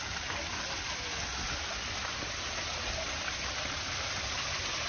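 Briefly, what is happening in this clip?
Water pouring down an ornamental rock waterfall and splashing into a pool.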